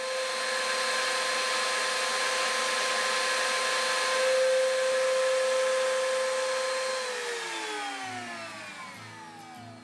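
Woodworking router motor running at a steady high speed, a high whine over a rushing noise, then switched off about seven seconds in and spinning down with a steadily falling pitch.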